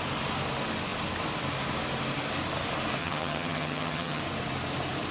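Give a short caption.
Small petrol long-tail boat motor running steadily at a constant throttle, a low engine hum over a steady rush of noise.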